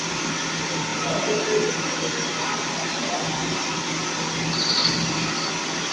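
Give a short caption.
CNC milling machine running with a steady mechanical hum and whir, its spindle turning the cutter on a coolant-wet workpiece.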